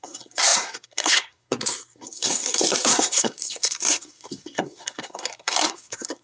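Plastic shrink wrap being torn and crinkled off a sealed trading-card box: several short rips, then a longer stretch of crinkling about two to four seconds in.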